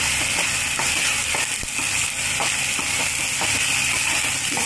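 Ground onion and ginger-garlic paste frying in oil in a kadai, sizzling steadily while a metal spoon scrapes and taps against the pan as it is stirred. The masala is being sautéed until lightly browned.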